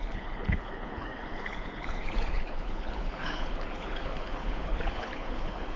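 Deep river water sloshing and splashing up close as a hiker wades through it.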